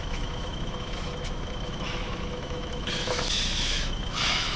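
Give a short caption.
Truck engine idling with a steady low rumble.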